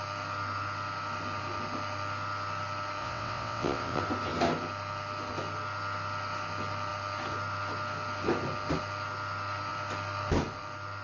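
Small electric ice cream maker's motor running with a steady hum as it churns ice cream thickened to soft-serve. A few light knocks of a spatula against a plastic tub, with one sharp knock near the end.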